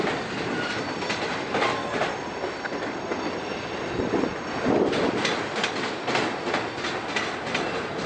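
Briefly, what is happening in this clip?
Freight train autorack cars rolling past at a crossing: a continuous rumble of steel wheels on rail with irregular clicks and knocks over the joints.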